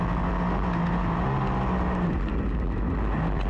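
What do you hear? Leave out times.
USAC sprint car's V8 engine heard from on board while lapping a dirt oval.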